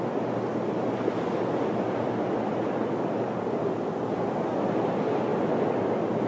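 Sea waves washing on the shore: a steady, even rushing with no separate events.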